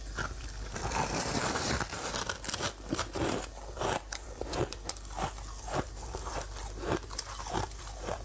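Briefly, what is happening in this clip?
Packed shaved ice crunching as it is bitten and chewed, a rapid, continuous run of crisp crunches and crackles.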